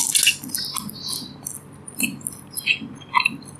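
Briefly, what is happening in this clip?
Close-miked eating of fried dumplings.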